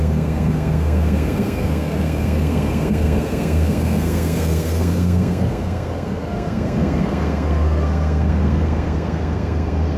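JR HC85 series hybrid diesel train pulling out and passing close by, with a steady low engine drone. A rising hiss of wheels and air peaks as the last car goes by about four and a half seconds in, then fades while the drone carries on as the train moves away.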